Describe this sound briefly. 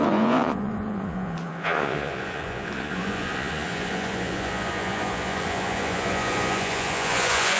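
Supercharged 6.2-litre V8 of a Ram 1500 TRX revving hard again and again, its pitch swinging up and down, as with wheelspin on loose dirt.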